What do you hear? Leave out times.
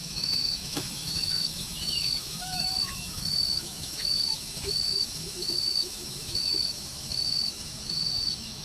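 Outdoor insect and bird sounds.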